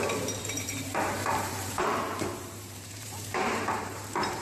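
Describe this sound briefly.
Fried rice and chicken sizzling on a teppanyaki steel griddle.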